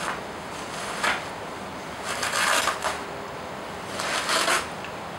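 Toilet paper tearing and rustling as a cat claws and bites at the roll: two short rips, then two longer bouts of tearing of about a second each.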